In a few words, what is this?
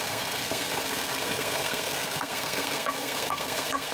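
hatchet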